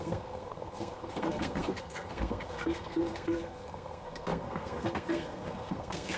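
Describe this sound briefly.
Water splashing as a container is rinsed out to wash the sediment from its bottom.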